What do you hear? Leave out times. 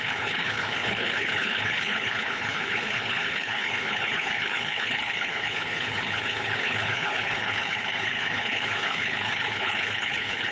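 Small Farmall tractor's engine running steadily under heavy load as it drags a weight-transfer pulling sled slowly down the dirt track.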